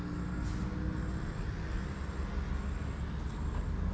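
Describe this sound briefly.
An engine running steadily, its pitch drifting slowly up and down.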